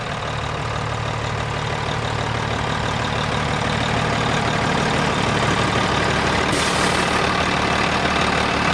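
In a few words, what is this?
truck engine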